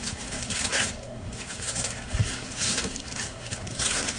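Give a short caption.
Trading-card pack wrappers crinkling and tearing as packs are opened, with cards rustling as they are handled. A few soft knocks, about five spread through, as cards are set down on a stack on the table.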